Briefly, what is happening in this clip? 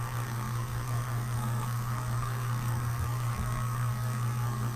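Steady low electrical hum with a faint even hiss underneath, unchanging throughout.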